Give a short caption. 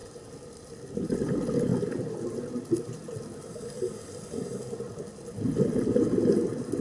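A scuba diver breathing through a regulator underwater: a hiss on each inhale.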